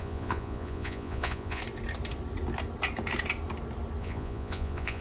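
Knife tip scraping the gills ("lungs") out of a blue crab with its top shell off: a run of irregular small clicks and scratches of blade on shell.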